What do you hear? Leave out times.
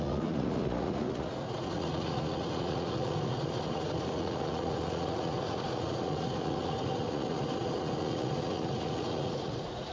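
A 1929 Ford Model AA truck's four-cylinder side-valve engine running under way as the truck pulls off and drives on, heard from inside the cab. Its note rises and falls with the revs.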